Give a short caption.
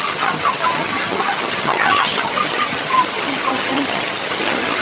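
Chickens clucking with short, scattered calls over a steady background hiss, and a few sharp clicks.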